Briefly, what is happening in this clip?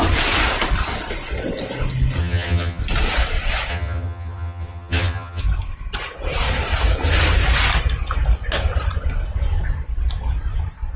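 Handling noise from work on plastic parts off camera: scattered sharp clicks and a few short stretches of rustling.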